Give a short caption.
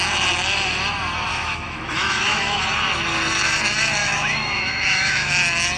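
Midget race cars' engines running flat out on a dirt oval, several engines at once, their pitch rising and falling as the cars lap the track.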